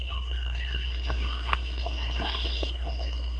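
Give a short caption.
A steady, high-pitched evening chorus of frogs.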